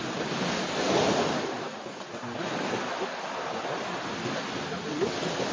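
Sea surf washing in against the shore, a steady rush with a louder surge of water a little over a second in.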